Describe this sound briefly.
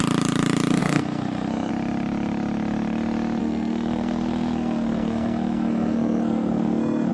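Tuned Tillotson 212 single-cylinder engine on a Coleman CT200U-EX mini bike running hard with an open exhaust, loud. It is heard first from behind the riding bike.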